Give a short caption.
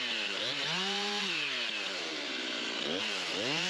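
Stihl MS 391 two-stroke chainsaw delimbing hardwood: the engine revs up to full throttle for each short cut and drops back toward idle between them, over and over.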